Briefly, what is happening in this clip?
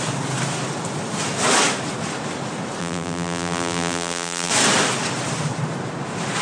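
Large plastic bag of leaves rustling and crinkling as it is tipped up and shaken out onto a leaf pile.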